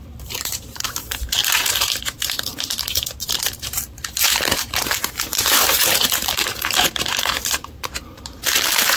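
Foil booster pack wrapper crinkling in irregular bursts as it is handled and torn open, with a last burst of crinkling near the end.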